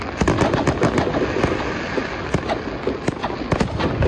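Aerial fireworks going off in quick, irregular succession: many sharp bangs, several a second, overlapping over a constant crackle.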